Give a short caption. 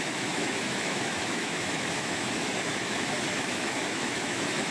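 Steady rushing of fast-flowing water, loud and even throughout.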